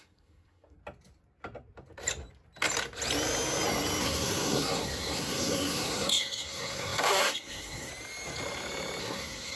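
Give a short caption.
Cordless drill boring a 13/32-inch bit through a wooden roof rafter.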